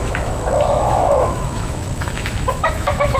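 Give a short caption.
Gamecocks clucking in their pens.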